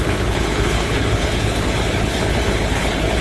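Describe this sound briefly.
An engine idling steadily, a continuous low rumble.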